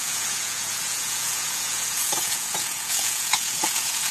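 Chicken strips sizzling in hot oil in a stainless steel frying pan, a steady hiss, with a spatula scraping and tapping the pan several times from about two seconds in. The sound cuts off suddenly just before the end.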